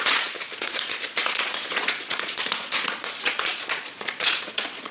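A plastic packet of sesame seeds crinkling in the hand as the seeds are shaken out of it onto chicken pieces: a fast, irregular run of small crackles and ticks.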